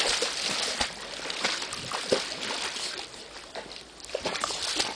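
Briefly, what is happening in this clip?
Dog paddling and slapping the water of an above-ground pool with its front paws.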